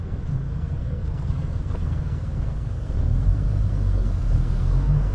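Low rumble of city street traffic, growing louder about two and a half seconds in.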